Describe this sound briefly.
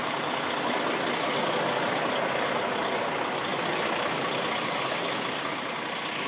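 Diesel engine of a Freightliner Columbia tractor truck running steadily, a dense, even rumble.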